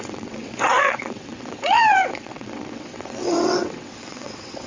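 Kitten mewing three times in short, high calls, the middle one rising and falling in pitch, over soft purring.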